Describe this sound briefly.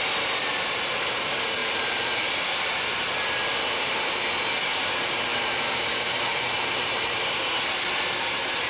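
Jobsite table saw running steadily with a high whine while a canary wood board is ripped through the blade.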